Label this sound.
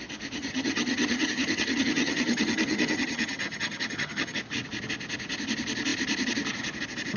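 marker on paper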